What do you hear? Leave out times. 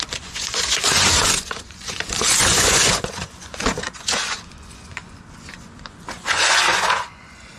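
Plastic wrapping crinkling and rustling in repeated bursts as it is pulled off a new radiator fan assembly, with a few sharp knocks from handling the plastic fan shroud.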